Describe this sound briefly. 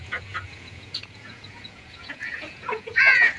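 Chickens clucking.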